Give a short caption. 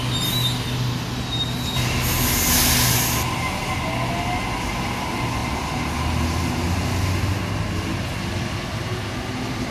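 Sydney Trains double-deck electric trains running along a station platform: steady wheel-on-rail rumble with faint gliding motor whines.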